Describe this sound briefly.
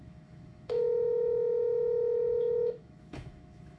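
Telephone ringback tone from a phone on speaker.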